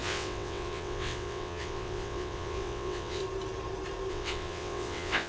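Steady workshop hum with a few faint, scattered clicks as the thin bent wooden veneer strip is handled and checked; the hum dips just before the end.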